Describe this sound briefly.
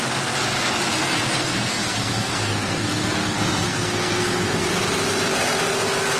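Engines of a pack of dirt-track stock cars running together at once, a loud steady engine sound with several pitches overlapping.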